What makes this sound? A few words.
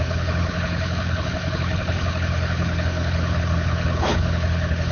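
truck engine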